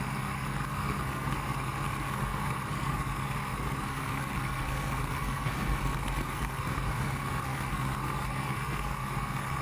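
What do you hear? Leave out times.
Open-cockpit biplane's piston engine running steadily in cruising flight, with wind noise rushing past the open cockpit.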